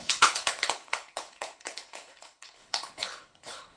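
A small group applauding, with separate hand claps coming at an uneven pace.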